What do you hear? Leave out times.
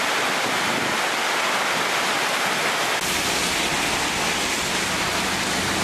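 Heavy rain pouring down in a steady hiss.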